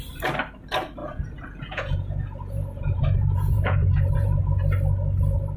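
JCB 3DX backhoe loader's diesel engine running under load as the backhoe bucket digs into soil, with several sharp knocks from the bucket in the first few seconds. The engine grows louder about three seconds in as the arm works harder.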